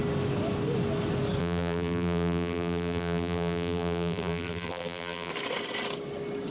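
Steady low hum with a constant mid-pitched tone. About five seconds in there is a brief loud crackling rustle, after which the low rumble drops away.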